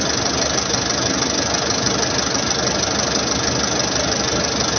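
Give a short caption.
Hyundai Coaster minibus engine idling steadily.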